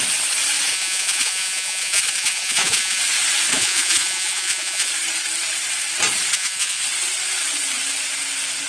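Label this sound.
frying food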